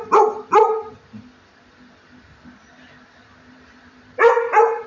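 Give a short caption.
A dog barking.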